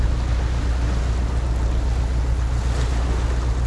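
Wind buffeting the microphone with a steady low rumble, over the wash of sea waves breaking on rocks.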